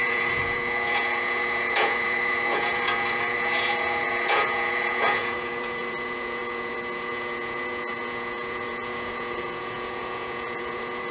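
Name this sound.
blade sharpener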